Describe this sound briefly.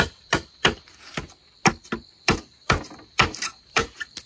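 Tool strikes on bamboo.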